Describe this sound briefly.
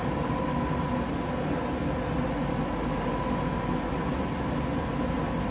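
Steady background hum and hiss with a faint constant tone, like a fan or electrical hum in a workshop; no meter beeps or other distinct events.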